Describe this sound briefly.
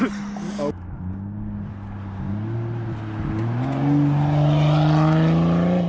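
Exhaust of a BMW F30 335i's turbocharged N55 straight-six with catless downpipes and muffler delete.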